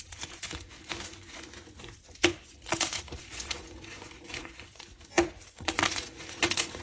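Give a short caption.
Blocks of gym chalk being crushed and crumbled by hand in a pile of broken chalk and powder: irregular crunches, with sharp cracks and snaps as chunks break apart.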